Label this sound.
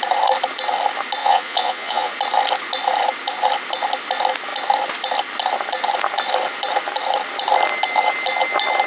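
resistor leads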